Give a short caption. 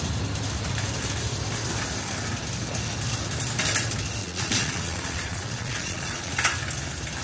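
Steady low background rumble with scattered short clinks and rattles, five or so over the stretch.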